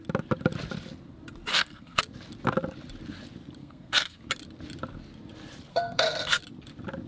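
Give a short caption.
Elephant foot yam pieces frying in a wok.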